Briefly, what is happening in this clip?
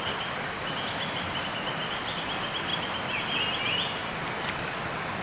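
Rainforest riverside ambience: the steady rush of a shallow rocky river under birds calling.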